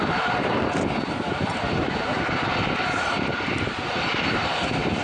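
Boeing 737-800's CFM56-7B jet engines running at low taxi power as the airliner taxis past: a steady rushing hiss with a thin high whine over it.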